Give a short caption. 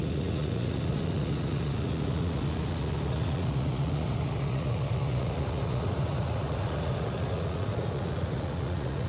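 BNSF diesel-electric freight locomotives passing close by: a loud, steady low engine drone over the rush of steel wheels rolling on the rails.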